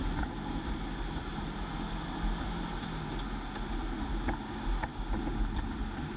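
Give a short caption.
Chevrolet C6 Corvette V8 heard from under the car between its exhaust tips.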